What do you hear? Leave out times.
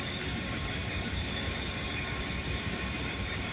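Freight train led by diesel locomotives rolling slowly past close by.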